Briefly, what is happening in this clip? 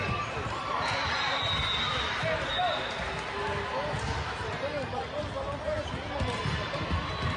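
Busy gym hall during volleyball play: a steady echoing hubbub of spectators' and players' voices.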